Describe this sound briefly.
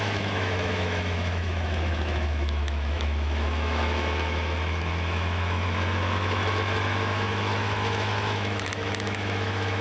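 1972 BMW R75/5's air-cooled flat-twin (boxer) engine running hard on track, its note falling and rising several times as the rider shifts, brakes and accelerates through the corners. Wind rushes over the microphone at speed.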